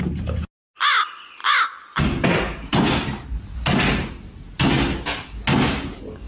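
Two short, high animal calls, each bending up and down in pitch. Then about six sharp, short sounds follow, a little under a second apart, in time with a small white dog hopping up and down on its hind legs on a wooden floor.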